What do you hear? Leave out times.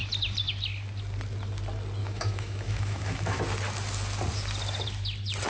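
Egg mixture frying quietly in a nonstick pan under slices of egg-soaked bread.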